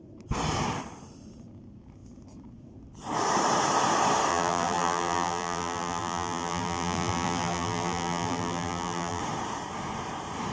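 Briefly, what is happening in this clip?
Petrol pressure burners of a Swiss military two-burner field stove running with a steady rushing hiss.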